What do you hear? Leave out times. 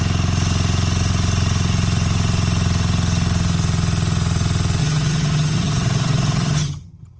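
A 1956 David Bradley 360 gear-drive chainsaw's two-stroke engine running on a little fuel poured into the tank, a sign the carburettor works.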